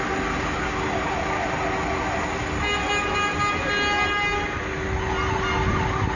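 Fire engine siren and horns sounding in street traffic, with one long horn blast about two and a half seconds in and a warbling siren near the end.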